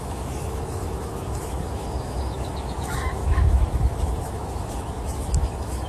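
Horse grazing close by, cropping and chewing grass in faint crackles, over a low rumble of wind on the microphone. A short bird call comes about three seconds in.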